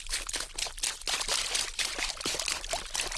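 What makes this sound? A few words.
water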